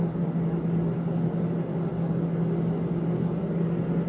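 A steady low mechanical hum with a constant low tone and a fainter steady buzz above it, unchanging throughout.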